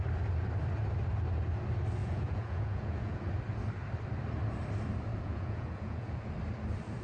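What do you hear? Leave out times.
Double-stack container freight train rolling past close by: steady low rumble of the railcars' wheels on the rails.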